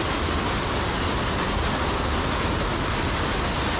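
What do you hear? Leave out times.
Water pouring over a tiered stone waterfall wall into a pool below: a steady, unbroken rush of falling water.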